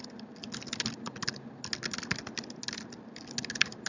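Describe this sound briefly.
Typing on a computer keyboard: rapid key clicks in bursts with short pauses, as a commit message is typed.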